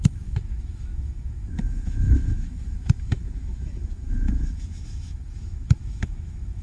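Football kicked on artificial turf and met by the goalkeeper a moment later: sharp thuds in pairs about a third of a second apart, three times, over a steady low rumble.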